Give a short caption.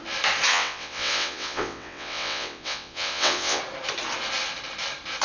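Steel broad knife scraping cornice adhesive onto a bare concrete ceiling slab.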